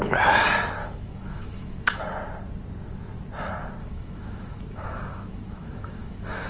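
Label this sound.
breathing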